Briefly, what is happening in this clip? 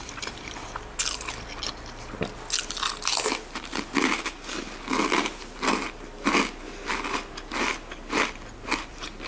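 Close-miked eating sounds.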